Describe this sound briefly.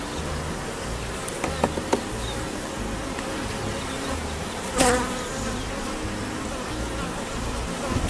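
Honeybees buzzing steadily around an opened brood box.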